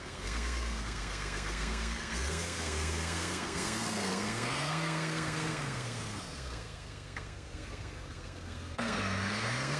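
Off-road 4x4 engine revving up and down several times, its pitch rising and falling over a steady rushing noise. The sound gets abruptly louder about eight and a half seconds in.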